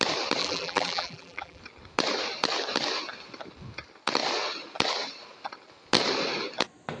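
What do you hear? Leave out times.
Fireworks going off.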